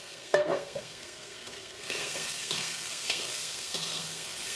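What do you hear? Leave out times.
Chicken pieces frying in oil in a cast-iron wok, sizzling as they are stirred and tossed with a metal slotted spatula.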